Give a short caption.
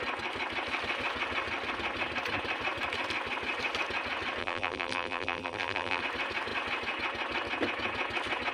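Small engine of a bangka outrigger fishing boat running steadily with a fast, even beat. A few brief low thumps break through.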